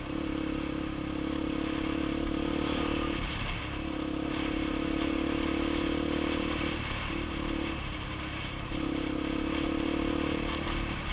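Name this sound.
dirt bike engine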